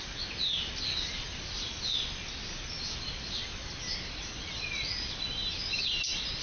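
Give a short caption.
Small birds chirping and calling faintly, many short falling chirps in quick succession.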